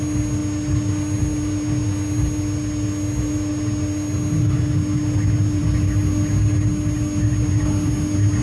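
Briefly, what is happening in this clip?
Spindle of a CNC engraving machine running with a steady hum while its cutter mills a chocolate slab.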